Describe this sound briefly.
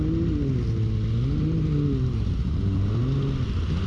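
Can-Am Outlander XMR 1000 ATV's V-twin engine with a Yoshimura exhaust, running under a steady low drone.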